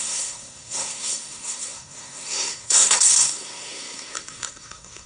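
Plastic crinkling and rustling with light clicks and scrapes as a plastic paint cup and a wooden stir stick are picked up and handled, with a loud burst of crinkling about three seconds in.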